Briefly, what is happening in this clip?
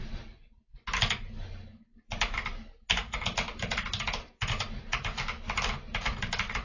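Fast speed-typing on a YMDK Wings Arisu-layout mechanical keyboard with Akko Jelly Black linear switches and Akko Neon keycaps: a dense, continuous clatter of keystrokes, broken by several brief pauses.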